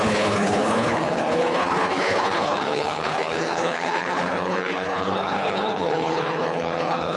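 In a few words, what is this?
motorcycle engine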